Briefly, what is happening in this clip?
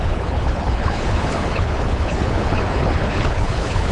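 Ocean surf washing onto a beach in a steady hiss, with a few short, faint seagull calls scattered through it.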